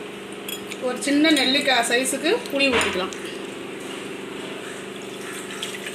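A woman speaks briefly for about two seconds over a steady kitchen hum, with a few light clinks of utensils against the aluminium cooking pot.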